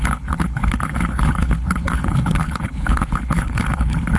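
Wind rushing over the microphone of a camera mounted on a moving dog sled, with rumbling and scraping as the sled runs over snow.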